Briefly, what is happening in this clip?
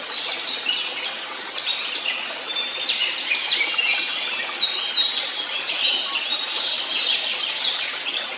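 Many birds chirping and singing at once, dense overlapping calls and trills throughout, over a steady rush of flowing water.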